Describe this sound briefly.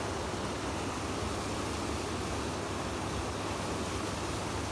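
Boat running at a steady speed: the motor's steady low hum under a loud, even rush of churning wake water.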